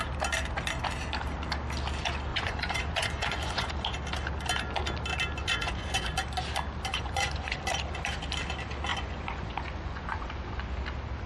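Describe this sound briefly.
A corgi eating raw food from a handheld stainless steel bowl: quick, wet chewing and licking with sharp clicks as its teeth knock against the metal bowl.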